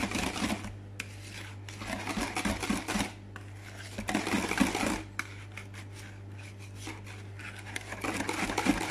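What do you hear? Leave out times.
Wire whisk beating milk powder and water in a plastic bowl.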